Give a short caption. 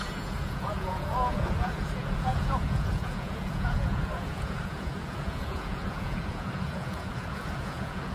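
Steady low rumble of a running engine, with faint distant voices over it.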